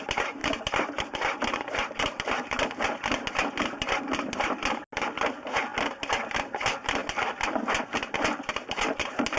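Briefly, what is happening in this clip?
Rapid, steady clicking from a sewer inspection camera rig as the camera is pushed down the sewer line.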